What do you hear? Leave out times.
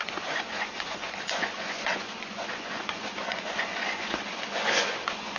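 Rustling and scattered soft clicks from a body-worn police camera rubbing and knocking against the officer's gear.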